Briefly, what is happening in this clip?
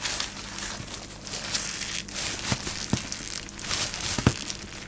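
Disposable plastic gloves crinkling and rustling as hands press fillings onto nori and roll a bamboo sushi mat.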